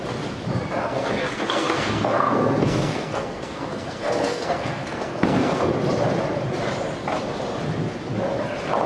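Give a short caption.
Bowling alley din: indistinct chatter of voices with repeated thuds and crashes of balls hitting lanes and pins.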